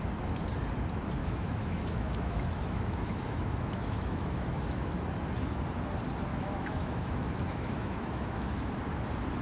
대한민국 서울특별시 서초구 양재동 양재천로 144 - Yangjaecheon, Summer, Rain Gutter, Cicada
Yangjaecheon Stream, Summer, Rain Gutter, Cicada
양재천, 여름, 빗물받이, 매미소리
27 July 2019, 15:36